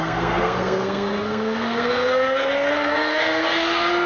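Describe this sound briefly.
Sports car engines accelerating hard one after another, over steady road noise.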